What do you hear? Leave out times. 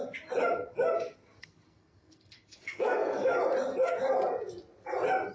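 Dogs in a shelter kennel barking over and over in quick runs.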